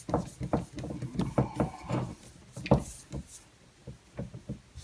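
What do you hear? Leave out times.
A small piece of cloth rubbing Rub 'n Buff into the etched lettering on a glass jar: a run of short, irregular scrubbing strokes on the glass.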